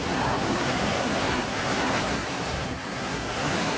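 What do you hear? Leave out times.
Heavy ocean surf breaking and rushing on the shore in a big swell, its loudness rising and falling wave by wave, with wind buffeting the microphone.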